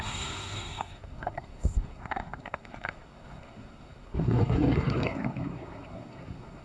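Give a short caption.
Scuba diver breathing through a regulator underwater.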